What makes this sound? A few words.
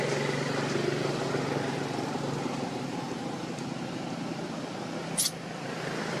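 motor hum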